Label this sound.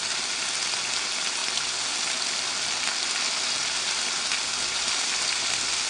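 sizzling food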